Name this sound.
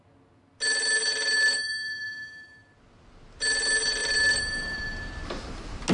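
telephone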